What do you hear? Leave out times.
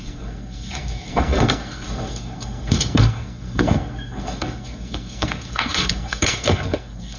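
A few separate knocks on a kitchen counter.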